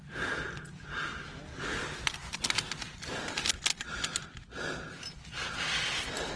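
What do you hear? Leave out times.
A climber breathing hard while struggling up a chimney with a pack on.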